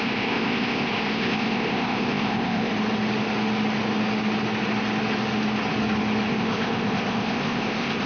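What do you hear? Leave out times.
HO scale model train running on the layout: the steady whir of a Life-Like Proto 1000 NW-2 switcher's electric motor, with its wheels rolling on the rails.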